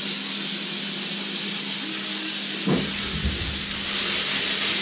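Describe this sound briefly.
Kitchen tap running steadily into a sink.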